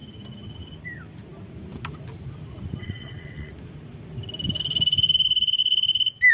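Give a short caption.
A sirtu (cipoh), a common iora, singing.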